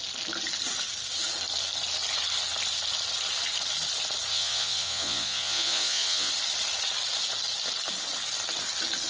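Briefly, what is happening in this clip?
Rohu fish pieces shallow-frying in hot mustard oil in a kadhai: a steady sizzle that stays even throughout.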